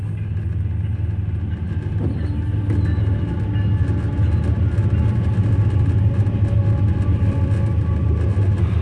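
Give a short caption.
A coal train rolling past: the steady rumble and clatter of hopper-car wheels on the rails.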